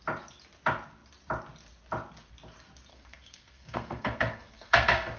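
Chef's knife chopping garlic on a wooden cutting board: four evenly spaced chops about every half second, then a quicker run of chops from about three and a half seconds in, the loudest near the end.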